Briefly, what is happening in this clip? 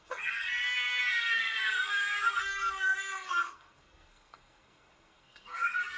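Cat yowling in long, drawn-out meows.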